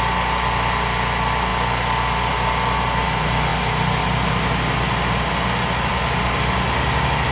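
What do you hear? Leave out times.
An engine idling steadily, an even drone with a faint high whine that does not change.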